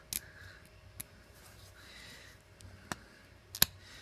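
Fingers picking at the thin PETG brim of a small 3D print, giving a few sharp plastic clicks and snaps spaced out over the seconds, with a close pair near the end.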